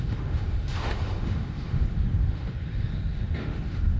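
Wind buffeting the microphone with a steady low rumble, and barefoot steps splashing through shallow muddy water and grass, the clearest splashes about a second in and again near the end.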